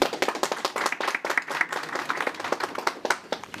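Audience applauding: many hands clapping in a dense, irregular stream.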